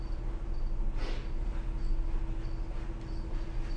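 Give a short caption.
Steady low rumble with a constant hum from a large car ferry under way, heard from inside the ship: its engines and machinery running.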